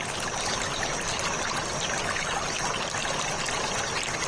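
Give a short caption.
A shallow stream rushing and splashing over rocks in a riffle, a steady, unbroken water sound.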